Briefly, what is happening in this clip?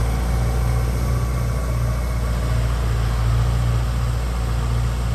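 Farm tractor engine running steadily under a mounted field sprayer.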